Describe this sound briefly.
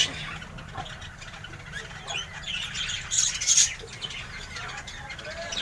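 A flock of budgerigars chirping and chattering, many short high chirps overlapping.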